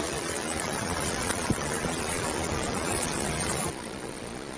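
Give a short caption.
Fast, muddy floodwater rushing through a street in a steady, dense rush, with wind noise on the microphone.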